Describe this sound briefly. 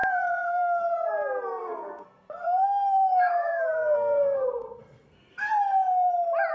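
A puppy howling: a series of long drawn-out howls, each sliding slowly down in pitch, with short breaks between them.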